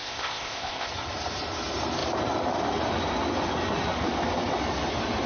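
Steam locomotive moving slowly: steam hissing and a rolling rumble that grows louder from about a second in, with one sharp clank about two seconds in.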